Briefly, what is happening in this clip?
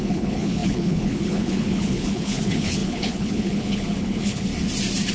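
A steady low machine hum.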